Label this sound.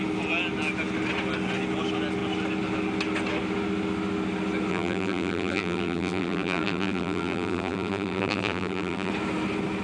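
boat engine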